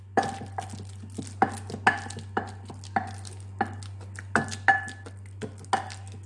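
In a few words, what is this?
masher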